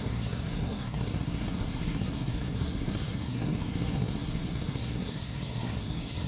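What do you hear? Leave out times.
Circular saw bench ripping sengon wood into battens: the spinning blade cutting along the boards over a steady low drone from the saw's drive.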